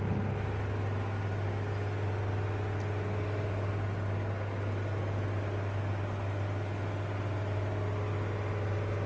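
Steady low electrical hum of aquarium equipment, with fainter steady tones above it and no sudden events.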